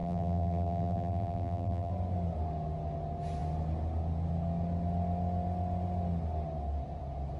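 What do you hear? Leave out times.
Cabin sound of a NABI 42-BRT transit bus under way.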